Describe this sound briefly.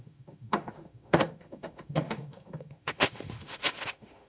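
VGA cable plug being pushed into the VGA port on the back of a desktop computer case: a string of irregular small clicks, knocks and scrapes of the plastic plug against the metal case.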